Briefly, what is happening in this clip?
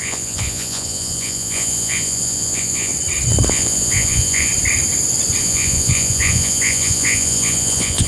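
Steady high-pitched insect drone with runs of quick, evenly repeated chirps, and scattered soft footstep thumps on a dry path.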